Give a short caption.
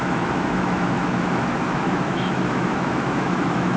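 Steady room background noise: an even hiss with a low electrical hum underneath, and no distinct events.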